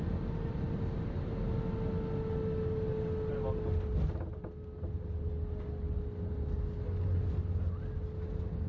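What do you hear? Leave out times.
Airliner cabin noise during landing: the jet engines run with a steady hum and a held fan tone, and the cabin rumbles.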